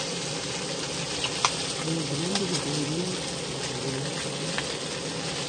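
Dried yellow croaker sizzling steadily on a grill, a constant frying hiss with a few light clicks. A faint low voice murmurs in the middle.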